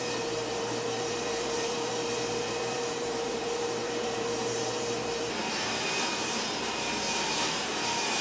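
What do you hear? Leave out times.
Table saw ripping walnut.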